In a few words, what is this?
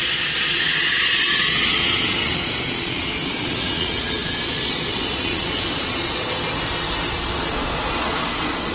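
tire inflator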